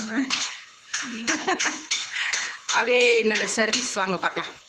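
Metal pots and utensils clinking and clattering at a kitchen counter, with voices talking over them in short stretches.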